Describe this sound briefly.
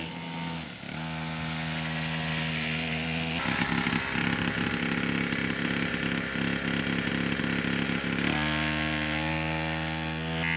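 49cc two-stroke minibike engine running and revving, its pitch rising and falling with the throttle, in several short clips that cut abruptly from one to the next.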